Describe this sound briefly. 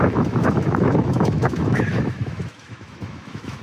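A man making short strained grunts and groans with effort as he works a wrench on a seized temperature sensor through a screw extractor.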